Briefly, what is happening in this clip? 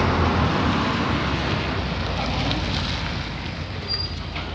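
A car passing along the street.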